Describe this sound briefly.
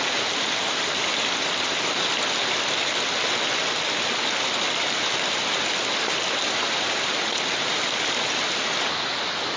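Steady, faint hiss of water.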